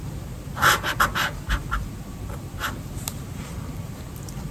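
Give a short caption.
Felt-tip marker scratching on paper, faint: a string of short, irregular pen strokes as a small drawing is outlined and filled in with hatching, with busier runs of scribbling at a few points.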